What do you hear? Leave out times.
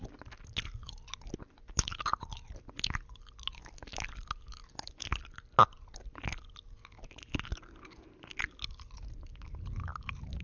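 Close-miked gum chewing: a run of mouth clicks and smacks.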